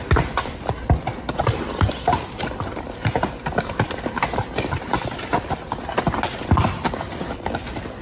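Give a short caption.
Horse hoofbeats on a dirt forest trail: an uneven run of thuds and clicks as the hooves strike ground, sticks and leaves.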